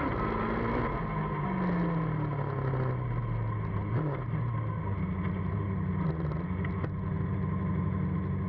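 Formula Student race car engine heard from a camera mounted on the car. The revs are high at first, fall away over the next couple of seconds as the car slows, then hold at a low, steady speed as it rolls along slowly at the end of its run.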